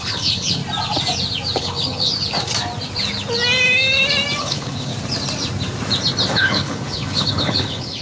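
Chickens: a continuous rapid run of high chick peeps, with one longer rising call about three and a half seconds in. The sound cuts off abruptly near the end.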